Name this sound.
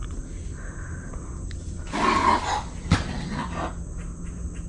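raccoon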